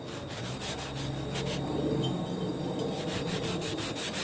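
Hand-sanding a steel tractor shaft to smooth filler on a chewed-up, cosmetic spot: a scratchy rubbing in quick back-and-forth strokes that come faster in the last couple of seconds, then stop.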